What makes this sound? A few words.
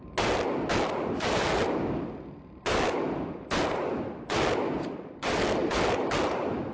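pistol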